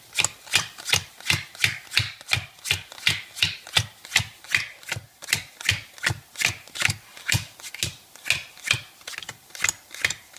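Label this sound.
playing cards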